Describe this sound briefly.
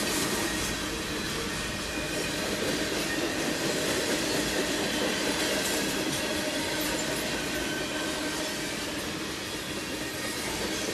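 CSX freight train cars rolling past: a steady rumble and clatter of steel wheels on the rails, with a faint high wheel squeal running over it.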